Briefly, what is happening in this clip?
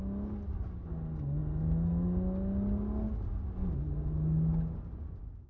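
BMW 3 Series engine through a COBB stainless steel 3-inch cat-back exhaust, heard from inside the cabin, accelerating hard from a standstill.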